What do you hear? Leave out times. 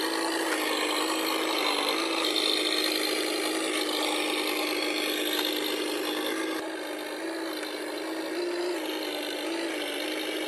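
Simulated V8 engine sound from the RC Humvee's onboard sound unit.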